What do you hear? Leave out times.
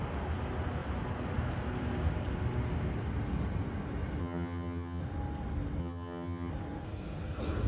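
SBB intercity coaches rolling past along the platform, a steady rumble of wheels on rail.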